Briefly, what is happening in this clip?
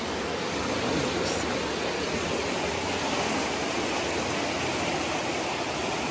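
Fast whitewater of Big Spring's outflow rushing over rocks, a steady rushing noise.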